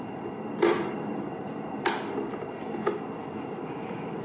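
Nut driver clicking on a bolt and the black plastic housing of a Briggs & Stratton mower engine as the bolt is unscrewed: three sharp clicks about a second apart, the first the loudest, over a faint steady hum.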